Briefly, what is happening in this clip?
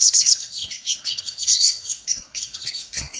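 Little spiderhunter (sogon) singing in its cage.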